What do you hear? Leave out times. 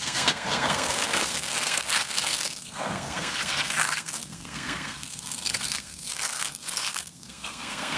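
Bare hands crushing dry, crumbly lumps of concrete: a dense run of gritty crunching and crumbling as grit and powder pour down.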